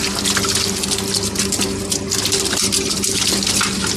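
Water splashing and trickling with many small quick flicks as hands sort live shrimp and small fish in a shallow tray of pond water. A steady low hum runs underneath.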